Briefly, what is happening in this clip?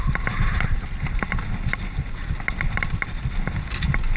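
Mountain bike rattling and clattering down a rough dirt trail at speed: many sharp, irregular knocks and clicks over a steady low rush.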